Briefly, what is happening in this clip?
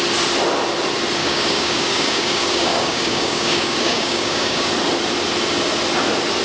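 Steady hum of running shop machinery: an even rushing noise with a constant mid-pitched tone, like a blower or vacuum pump, holding at one level throughout.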